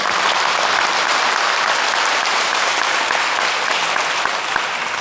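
Audience applauding, with one person clapping close by at about three and a half claps a second; the applause fades away near the end.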